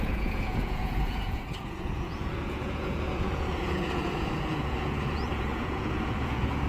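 Swaraj 8100 combine harvester's diesel engine running steadily as the machine drives off and climbs a slope.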